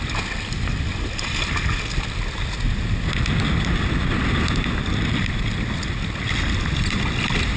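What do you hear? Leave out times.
Wind buffeting the microphone over splashing water, with a few sharp clicks.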